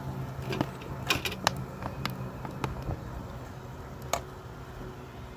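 Metal ladle clinking and scraping against a frying pan while potatoes are stirred: about half a dozen sharp, irregular knocks.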